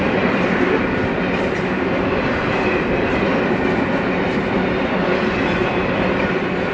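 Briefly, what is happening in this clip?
Double-stack intermodal well cars of a freight train rolling past: a steady, loud rumble and clatter of steel wheels on the rails.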